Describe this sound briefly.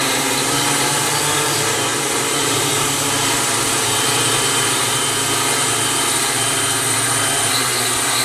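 Skywalker X8 VTOL quadplane's electric quad lift motors spinning 15-inch propellers in a steady hover: a steady multi-tone drone whose pitch wavers slightly as the motors hold the aircraft in position.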